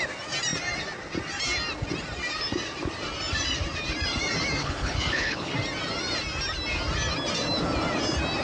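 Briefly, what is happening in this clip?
A flock of birds calling continuously, many honking calls overlapping one another, over a low rumble.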